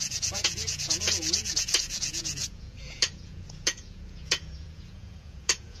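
Sanding on a cleaver knife's steel: a fast, rasping rub that stops abruptly about two and a half seconds in. After that come a handful of sharp, separate clicks or taps, about half a second to a second apart.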